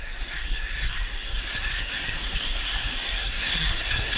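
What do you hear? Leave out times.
Skis sliding and scraping over groomed, hard-packed snow, with wind buffeting the microphone.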